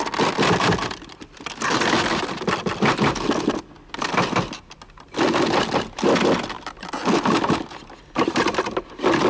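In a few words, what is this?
loom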